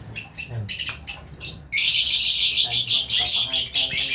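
Caged aviary birds chirping in short separate calls, then breaking into a dense, loud chorus of chirps and squawks about two seconds in.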